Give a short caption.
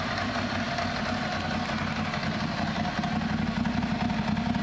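2009 Ducati Monster 1100's air-cooled L-twin engine, fitted with twin Termignoni exhausts, idling steadily.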